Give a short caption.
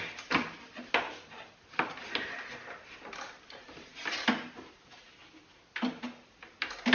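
Irregular metallic clicks and knocks of hand tools working 13mm strut top-mount bolts.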